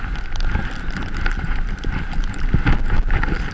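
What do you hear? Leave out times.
Skis running through deep powder snow: a steady rushing hiss with low wind rumble on the body-worn camera's microphone and scattered soft thumps.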